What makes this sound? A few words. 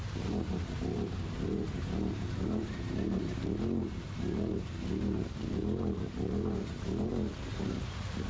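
UTV engine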